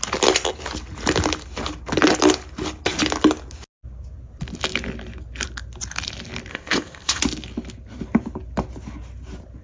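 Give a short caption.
Thick white slime being squeezed, poked and stretched by hand, giving dense runs of sharp crackling and popping as air pockets burst.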